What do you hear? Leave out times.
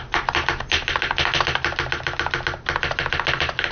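Fast typing on a Mountain Everest Max mechanical keyboard fitted with lubed Cherry MX Red switches: a few scattered key clicks.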